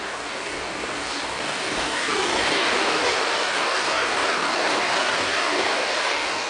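Hornby OO gauge model train running past close by, its wheels and motor making a rushing rumble on the track that swells to its loudest about halfway through and then fades as it moves away.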